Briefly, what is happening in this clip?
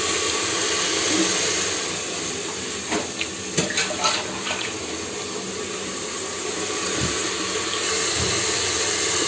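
Ground onion, tomato, garlic and green chilli masala sizzling steadily in hot oil in an open pressure cooker.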